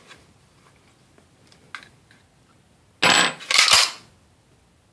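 Clicks and a brief scrape from a KWA USP gas blowback airsoft pistol being taken apart by hand, as its slide catch comes out. There is a faint click about two seconds in, then near the end a click, a short sliding rasp and two sharp clacks, the slide catch being laid on the table.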